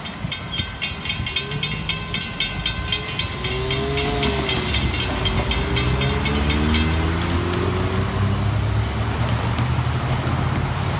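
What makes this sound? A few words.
crossing bell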